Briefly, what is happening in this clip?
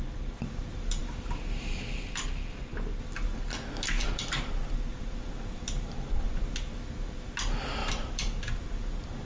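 Computer mouse and keyboard clicking, irregular single clicks and short quick runs of clicks with pauses between.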